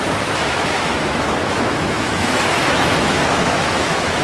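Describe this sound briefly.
Sea waves breaking and washing in.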